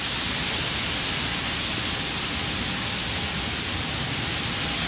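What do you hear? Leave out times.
Gas venting around the 3D-printed Terran 1 rocket's first-stage engines makes a steady, loud hiss.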